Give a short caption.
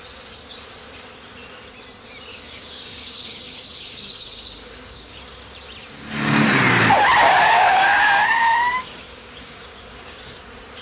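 Vehicles passing on a country road, each a swelling rush of engine and tyre noise.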